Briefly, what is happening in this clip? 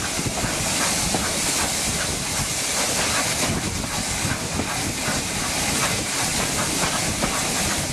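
Steam locomotive 51456 running with its train, heard from a coach just behind it: a steady hiss over the running of the wheels on the rails.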